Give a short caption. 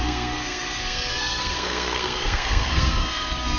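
Align T-Rex 700N nitro RC helicopter's glow engine and rotor whining as it flies 3D aerobatics, the pitch rising and falling again and again with the manoeuvres and passes.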